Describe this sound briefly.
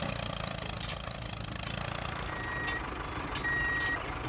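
Steady engine rumble of a vehicle.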